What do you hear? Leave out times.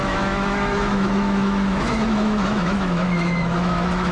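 Rally car engine heard from inside the cockpit, revving up and down as the car is driven hard along a winding road, its pitch jumping at each of several gear changes.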